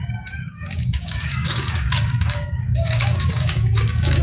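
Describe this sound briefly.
Domestic cat chewing dry kibble, crisp crunching in bursts with short pauses. Short animal calls sound in the background.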